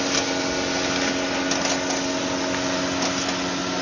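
Engine of a motorized hang glider (ULM trike) in flight overhead: a steady drone of even pitch, with a lower note joining in near the end.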